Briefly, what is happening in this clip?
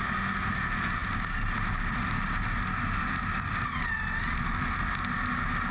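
Snowmobile engine running at speed, heard from the rider's helmet-mounted camera, its pitch dipping and rising a few times with the throttle, over a steady rush of wind and track noise.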